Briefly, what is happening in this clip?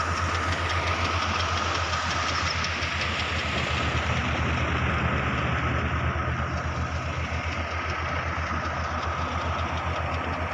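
Tractor-powered wheat thresher running steadily under load as wheat is threshed. The tractor's diesel engine gives a low, rapid throb beneath a steady high-pitched whine and the rushing noise of the machine.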